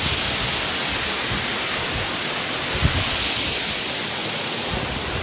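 Steady rush of a waterfall heard at close range, with gusts of wind buffeting the microphone underneath.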